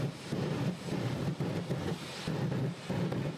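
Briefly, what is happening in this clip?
Jet dragster's turbine engine running at high power with its afterburner lit.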